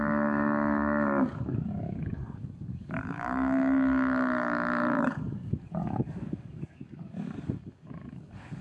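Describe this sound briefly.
Cape buffalo bellowing in distress as lions bite into it. Four drawn-out moaning bellows.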